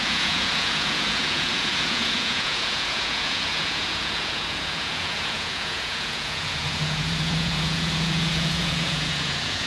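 N gauge model trains running on the layout track: a steady hiss of small metal wheels rolling on the rails. About six and a half seconds in, a low motor hum joins it as the electric locomotive passes close, fading again near the end.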